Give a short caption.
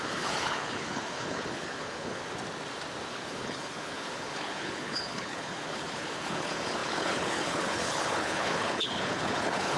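Steady rush of wind and road noise while riding a motor scooter in traffic, with the scooter's small engine running underneath.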